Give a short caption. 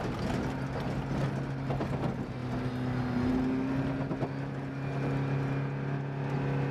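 A vehicle's engine running under load while driving over sand, heard from inside the vehicle.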